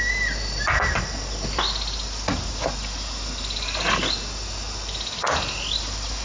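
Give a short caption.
Crickets or other insects buzzing steadily at a high pitch, under a series of sharp knocks.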